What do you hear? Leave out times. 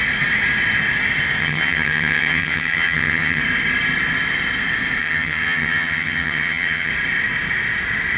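Model train running on the layout's track.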